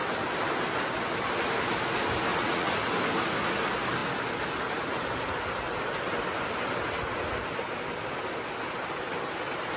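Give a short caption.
Heavy rain drumming on the aluminium skin of an old Beech C-45 Expeditor, heard from inside the cockpit as a steady, dense hiss, with a couple of brief low rumbles.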